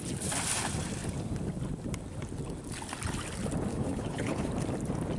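Wind buffeting the microphone in a steady low rumble. About half a second in there is a brief splashing hiss as a thrown cast net lands on the river.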